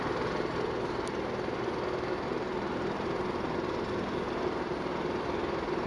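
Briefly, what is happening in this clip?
Jackhammer running without a break, a loud, steady, rapid mechanical hammering.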